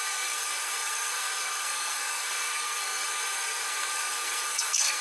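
A small electric blower motor running steadily: an even rushing hiss with a thin, constant whine above it. A couple of faint clicks come about four and a half seconds in.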